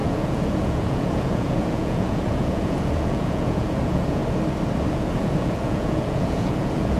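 Steady low rumble of room background noise, unchanging throughout.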